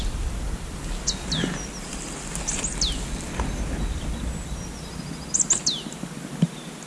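Small songbirds calling: a thin, high whistle that slides down in pitch, repeated about five times, with a faint rapid series of notes twice in between. Light wind rumbles on the microphone at the start.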